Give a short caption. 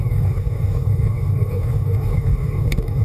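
Steady low rumble of wind buffeting the microphone of a handlebar-mounted camera on a moving road bike, with scattered light clicks and rattles from the ride.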